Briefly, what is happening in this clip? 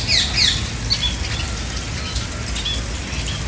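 Scaly-breasted munias (spice finches) giving short, high chirps at scattered intervals.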